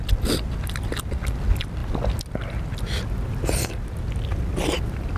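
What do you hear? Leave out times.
Close-miked chewing of a mouthful of soft stewed pork, with many wet lip smacks and clicks.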